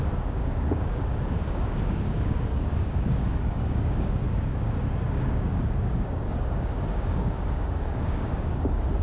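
Steady low rumble of city traffic and road noise, with wind buffeting the microphone.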